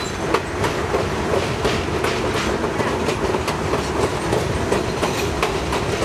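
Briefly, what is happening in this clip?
R42 subway car running on elevated track, its wheels clattering steadily over the rail joints with a constant hum underneath.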